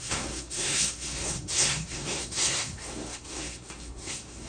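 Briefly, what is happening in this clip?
A wide paintbrush swishing back and forth over a round table top's wet coating, in repeated bursts of quick strokes, with a few light taps.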